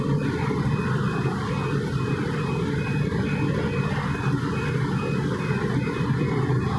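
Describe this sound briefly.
Popcorn production line running steadily: a rotating stainless-steel drum tumbling popped popcorn, over the even hum of its drive motor, with a faint high tone throughout.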